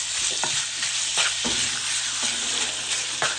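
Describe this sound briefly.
Diced raw meat frying in oil in a nonstick frying pan, stirred with a wooden spatula: a steady sizzle with scattered scrapes and taps of the spatula against the pan.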